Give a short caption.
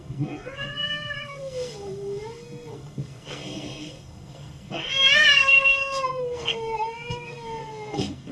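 Tabby-and-white domestic cat meowing over and over in long, wavering yowls, about five calls.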